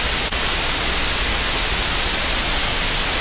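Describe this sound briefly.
Steady loud hiss of static from the nest camera's audio feed, even and unchanging, with a low rumble underneath.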